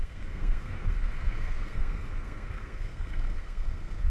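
Wind buffeting the microphone of a helmet-mounted camera on a moving mountain bike: a gusty, uneven low rumble with a fainter steady hiss above it.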